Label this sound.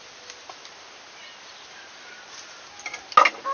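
chicken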